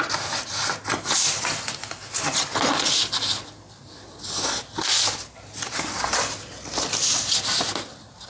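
A sheet of offset paper being folded and creased along a plastic ruler: rustling and rubbing of paper in several short bursts, the loudest nearly five seconds in.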